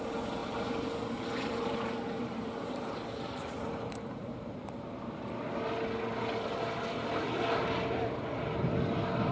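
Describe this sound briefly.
Airbus H135 (Eurocopter EC135) twin-engine helicopter flying over at a distance: a steady rotor and turbine rush with a steady whine on top.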